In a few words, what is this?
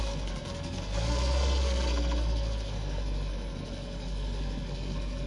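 car engine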